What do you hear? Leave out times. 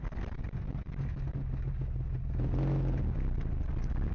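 1968 MGB's 1.8-litre four-cylinder engine running hard under load, heard from inside the open cockpit.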